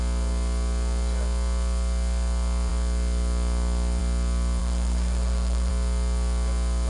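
Steady electrical mains hum, a low buzz with a ladder of evenly spaced overtones.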